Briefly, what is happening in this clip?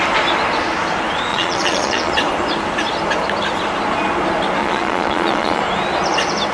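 Outdoor background hum with scattered chirps of small birds.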